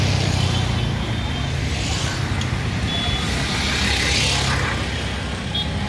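Road traffic: a steady engine rumble with vehicles passing, one swelling past about three and a half seconds in, and a few short faint high beeps.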